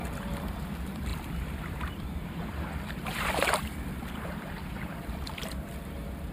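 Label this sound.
spray can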